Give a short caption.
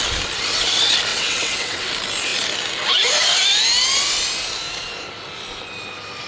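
Whine from the electric motors of radio-controlled cars, a drift car and a monster truck, sweeping up and down in pitch again and again as they are throttled on and off.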